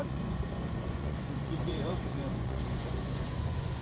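Motorcycle engine running steadily at low speed while riding, with faint voices over it.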